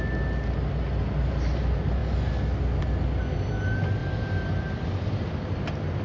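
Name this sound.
ship engine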